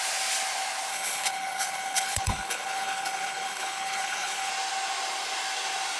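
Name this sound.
CD player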